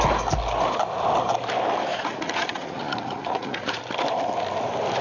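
Skateboard wheels rolling over asphalt, with a few short clacks from the board as a skater pops and lands a trick.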